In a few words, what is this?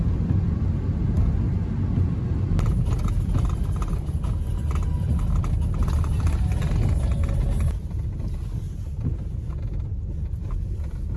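vehicle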